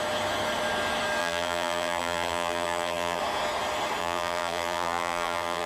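Heat gun blowing steadily, a constant rush of air with a thin steady whine, as it heat-shrinks window tint film on a car's rear glass.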